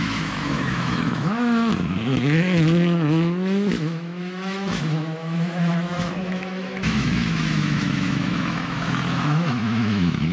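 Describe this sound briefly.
Rally car engine revved hard, its pitch climbing and dropping back again and again as it shifts gear and lifts off for the corners.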